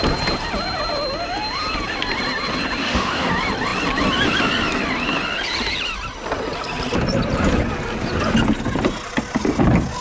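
Electric drivetrains of Axial SCX10 radio-controlled rock crawlers whining, the pitch rising and falling with the throttle as they climb rock. In the second half, several sharp knocks and thumps, the loudest about nine and a half seconds in.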